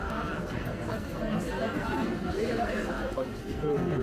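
Background chatter of many overlapping voices from shoppers and stallholders in a busy street market, with no single voice standing out.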